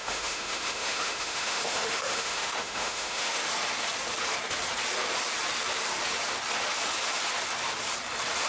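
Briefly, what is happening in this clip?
Latex 260 modelling balloons rubbing and squeaking as they are twisted and worked into a figure.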